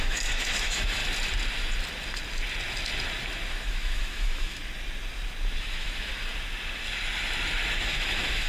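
Wind rumbling on the microphone over the steady hiss of surf washing up the beach, with a few faint clicks in the first second.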